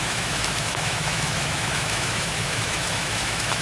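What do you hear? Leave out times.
Steady rain hiss with red-whiskered bulbuls calling.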